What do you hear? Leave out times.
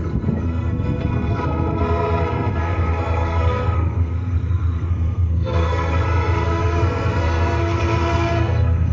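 Five-chime Nathan Airchime P5 horn on the Canadian National SD70M-2 diesel locomotive 8825 sounding a series of blasts for a grade crossing. There is a long blast, a shorter one.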